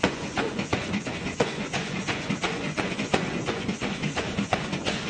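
Power forging hammer striking a red-hot steel billet on its anvil die: a rapid, even run of heavy blows at about three a second, over steady machine noise.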